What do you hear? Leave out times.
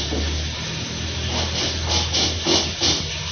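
A steady high hiss of background noise.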